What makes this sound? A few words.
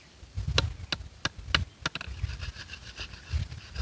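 machete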